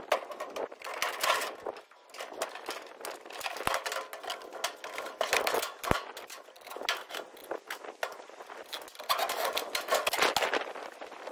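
Irregular clicking and metallic clatter as a washing machine's sheet-metal cabinet is taken apart with a cordless drill-driver.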